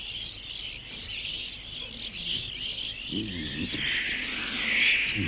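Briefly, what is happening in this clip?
Night-time nature ambience: a steady chorus of chirping insects and birds.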